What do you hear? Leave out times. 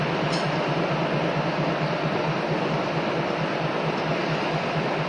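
Machinery running steadily, a constant low hum under a loud even mechanical noise.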